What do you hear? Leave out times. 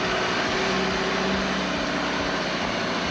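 Four-wheel drive on the move on a dirt bush track: a steady engine drone under constant tyre and road noise.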